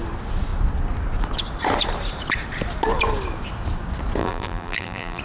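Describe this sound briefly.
Tennis ball being hit back and forth in a long hard-court rally.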